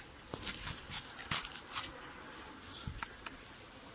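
Footsteps on a wet, muddy field bank: a scatter of irregular soft scuffs and clicks.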